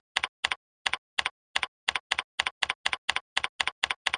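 Computer keyboard typing: sharp, evenly spaced key clicks, about four a second, with dead silence between them.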